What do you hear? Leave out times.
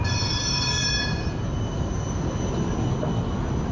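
GVB Combino tram rolling past with a steady low rumble.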